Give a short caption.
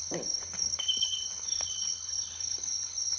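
Cicadas droning steadily with a fast pulsing.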